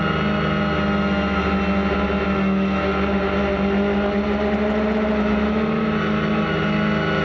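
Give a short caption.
DJI Phantom quadcopter's motors and propellers buzzing steadily, their pitches drifting up and down together several times as the motor speeds change.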